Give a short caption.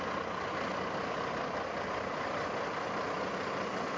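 Older Freightliner cab-over semi's diesel engine idling steadily.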